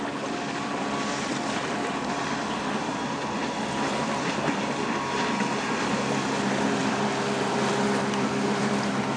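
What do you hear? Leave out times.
Yamaha WaveBlaster personal watercraft's two-stroke engine running at speed, its pitch stepping up and down as the throttle changes, over the hiss of water spray from the hull.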